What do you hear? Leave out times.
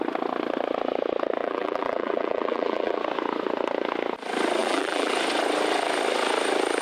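Eurocopter EC135 trauma helicopter running on the ground.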